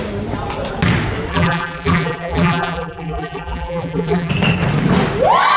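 A basketball dribbled four times on a hardwood gym floor, the bounces about half a second apart, as a player's routine at the free-throw line. Near the end a long shout rises in pitch and holds.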